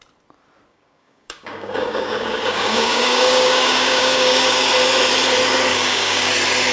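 Glass-jar countertop blender running, puréeing cooked beans in their cooking liquid with butter and wakame. The motor starts about one and a half seconds in, rises in pitch as it comes up to speed, runs steadily, and winds down just before the end.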